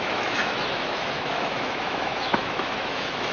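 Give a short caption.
Steady outdoor background hiss with a few faint small clicks.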